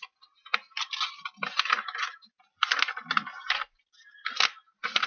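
A sheet of paper rustling and crinkling as it is folded and creased by hand, in a string of short, crisp bursts with a few sharp taps and soft thuds.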